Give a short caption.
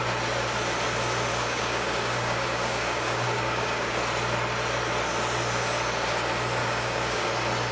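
Foley Belsaw Sharp-All knife grinder's motor and wheel running with a steady hum.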